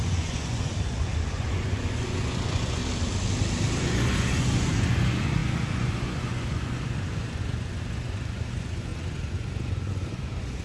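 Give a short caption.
Steady low rumble of a running motor vehicle.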